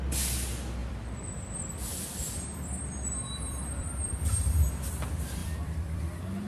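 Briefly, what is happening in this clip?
School bus engine running as the bus stops, with sharp hisses of its air brakes and a high brake squeal.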